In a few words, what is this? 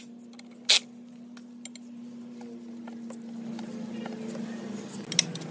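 hand tools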